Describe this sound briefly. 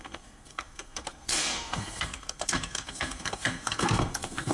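Hydraulic knockout punch being worked on a steel electrical enclosure: a run of quick, irregular metallic clicks.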